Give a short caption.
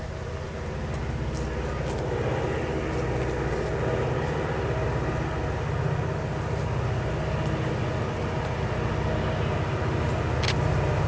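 Diesel freight locomotives approaching, their engine drone growing steadily louder.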